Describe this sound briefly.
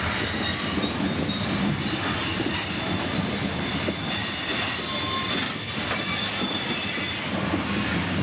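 Loaded CSX coal hopper cars rolling past: steel wheels running and clicking over the rail, with high-pitched wheel squeal that comes and goes.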